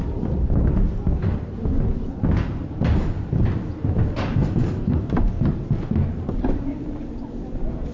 Soundscapes > Indoors
The sound of steps on the stairs. Voices in the background. Sound recorded while visiting Biennale Exhibition in Venice in 2025 Audio Recorder: Zoom H1essential